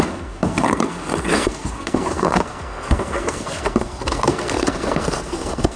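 Cardboard shipping box being cut open with a sharp axe blade and its flaps pulled back: irregular scraping and rustling of cardboard and packing tape, with small knocks.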